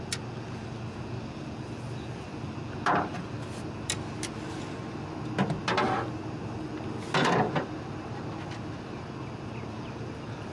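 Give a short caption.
Scattered knocks and thumps in an aluminium jon boat as a landing net holding a largemouth bass is lifted and handled.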